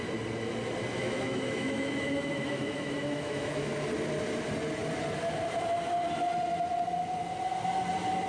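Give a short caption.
Southern Class 377 Electrostar electric multiple unit pulling away from a station platform. Its traction motors give a whine that climbs steadily in pitch as it gathers speed, over continuous wheel and rail rumble.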